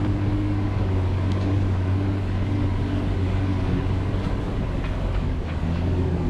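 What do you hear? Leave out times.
Jeep Wrangler engine running at low revs while crawling a gravel trail, its note stepping up and down with the throttle over steady tyre and road noise, with a few short knocks from the rough ground.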